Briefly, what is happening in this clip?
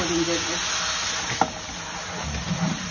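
Water from a garden hose running steadily into a plastic bucket, a continuous hiss.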